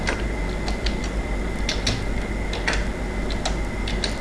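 Computer keyboard being typed on slowly: faint, separate keystrokes at an uneven pace, over a faint steady hum.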